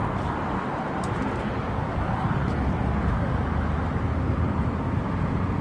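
Steady outdoor rumble of wind on a phone microphone, with a couple of faint clicks.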